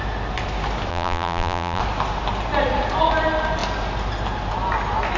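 Badminton rally: a few sharp racket-on-shuttlecock hits spaced a second or more apart, with squeaking shoes on the court floor and hall ambience.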